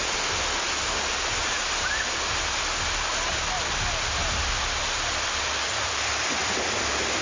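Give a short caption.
Whitewater rapids rushing loudly and steadily.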